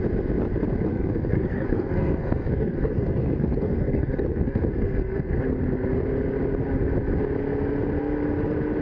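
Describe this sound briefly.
TVR-built 4.5-litre AJP V8 of a TVR Tuscan Challenge race car, heard from its open cockpit at speed. The engine rises in pitch on each pull and drops suddenly several times. Heavy wind and road noise run underneath throughout.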